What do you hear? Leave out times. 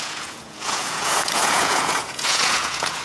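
Skis carving on hard-packed snow close by.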